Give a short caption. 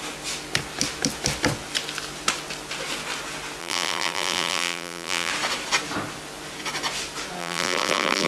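Stiff bristle brush dry-brushing oil paint onto a stretched canvas, over a semi-dry layer.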